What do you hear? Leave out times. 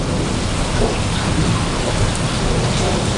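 Steady rain falling, with a low rumble of thunder underneath.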